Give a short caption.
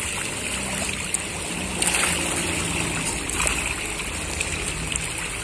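Steady churning and splashing of water from a dense shoal of pangasius catfish crowding the surface of an earthen pond, a feeding frenzy.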